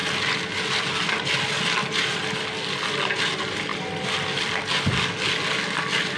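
Ground fish paste being squeezed and kneaded by a plastic-gloved hand in a stainless steel bowl: soft, irregular wet squishing with rustling of the glove and small ticks.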